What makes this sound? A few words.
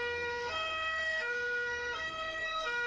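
police siren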